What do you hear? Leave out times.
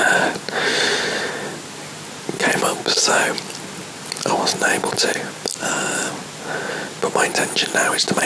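A man whispering, in short breathy phrases with brief pauses between them.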